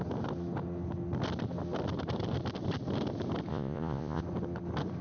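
A speedboat's engine running steadily under way, with wind buffeting the microphone and frequent short knocks over the water noise.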